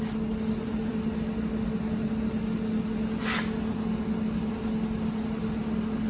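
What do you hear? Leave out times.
MIG welder laying short tack welds on the rusted rear wheel arch of the car's quarter panel.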